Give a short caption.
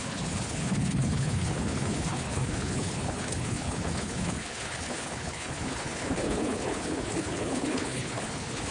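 Heavy rain falling steadily with thunder rumbling low underneath.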